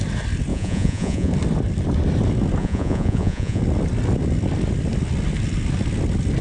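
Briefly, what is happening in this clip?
Wind rushing over a bike-mounted camera's microphone, mixed with the rumble and rattle of a downhill mountain bike rolling over a rough dirt trail: a steady low roar broken by many small knocks.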